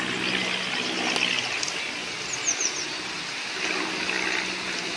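Steady rushing of a running stream, with three quick high chirps about halfway through.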